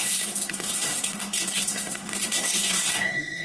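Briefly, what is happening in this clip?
Microwave oven beeping a few times.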